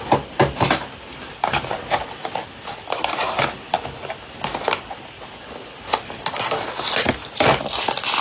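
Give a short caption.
Scattered taps and clicks from handling a small cardboard blind box.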